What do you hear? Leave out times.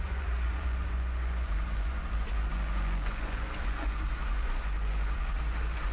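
Bulldozer's diesel engine running steadily, heard from inside its cab.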